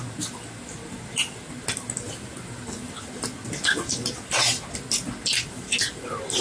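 Raw rice grains crunched while chewing, with metal spoons clicking and scraping on steel plates: irregular sharp crunches and clicks, the loudest about four and a half seconds in.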